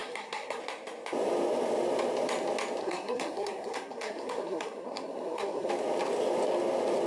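Power hammer pounding a white-hot billet of bloom steel at welding heat to set a forge weld. Its blows come in quick runs of several a second, over a steady machine noise that grows louder about a second in.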